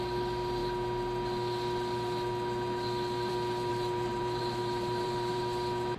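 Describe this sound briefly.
Small metal lathe running steadily.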